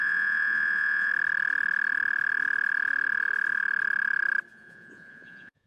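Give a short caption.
A male American toad's mating trill.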